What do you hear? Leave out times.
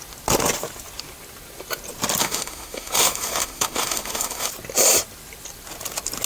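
Crispy fried hot chicken being bitten into and chewed, with crunching and tearing of the fried crust.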